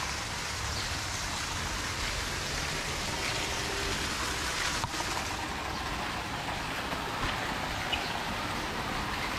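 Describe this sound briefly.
Steady heavy rain falling on a flooded road and pattering on an umbrella.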